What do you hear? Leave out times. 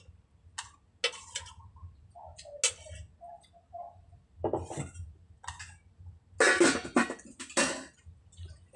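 Scattered light clicks and taps over a low steady hum.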